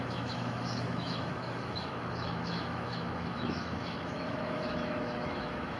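Steady outdoor background noise with a low hum, and faint high chirps repeating two or three times a second.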